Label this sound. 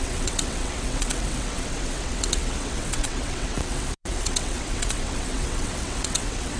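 computer mouse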